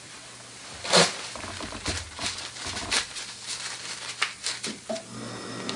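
Rustling and scraping as a wet strip of developed 120 film and a lint-free wipe are handled, with a loud swish about half a second in and scattered small clicks. A steady hum comes in about four and a half seconds in.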